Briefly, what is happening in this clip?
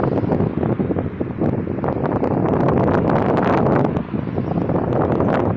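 Road traffic: cars passing one after another, their tyre and engine noise swelling and fading, with wind buffeting the microphone.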